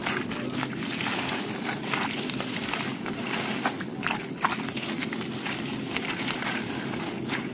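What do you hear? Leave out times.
Water hyacinth leaves and stems rustling and crackling with many small snaps as they are pulled and pushed aside by hand, along with wading in shallow muddy water. A steady low hum runs underneath.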